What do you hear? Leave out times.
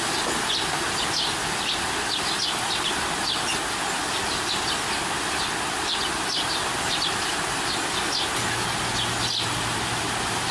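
Steady rush of running river water, with many short, high bird chirps scattered throughout.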